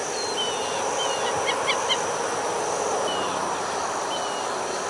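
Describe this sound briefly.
Outdoor woodland sounds.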